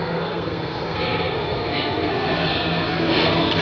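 Steady engine drone of an aircraft flying over, slowly growing louder.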